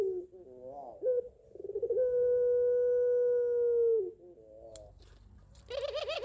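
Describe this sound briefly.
A female puter pelung (a long-cooing variety of the ringneck/Barbary dove) gives long drawn-out coos, calling for a male.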